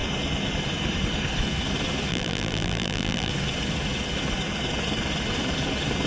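Helicopter engine and rotor noise heard inside the cabin with the side door open: a steady rumble under a constant high whine.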